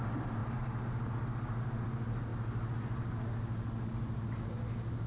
Au bord de la RD 991 près du lac du Bourget côté falaise, avec la chaleur les cigales sont très actives, passage de véhicules sur la route toute neuve .